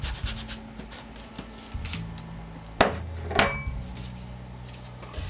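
Craft materials handled on a tabletop: paper rubbing and scraping with small clicks, and two sharp knocks about two and a half seconds in, roughly half a second apart.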